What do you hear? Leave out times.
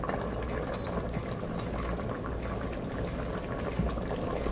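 Thick cornstarch-thickened sweet and sour sauce bubbling steadily in an Instant Pot's inner pot, a dense crackling simmer.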